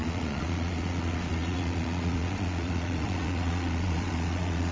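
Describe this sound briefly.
Hino wingbox truck's diesel engine idling steadily with a deep drone, building back up air pressure that has run low.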